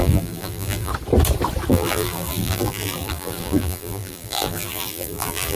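Wet gill net being hauled by hand into a small boat: irregular knocks and splashes against the hull, the loudest about a second in, over a steady low rumble.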